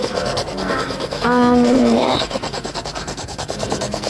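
Fast back-and-forth colouring strokes of a pencil scratching on paper, about ten strokes a second. About a second in, a voice hums a short held note over it.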